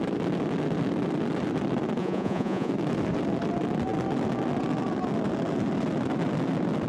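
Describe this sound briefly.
Fireworks barrage at close range: many aerial shells bursting at once, their bangs and crackle running together into one loud, unbroken rumble with no pause.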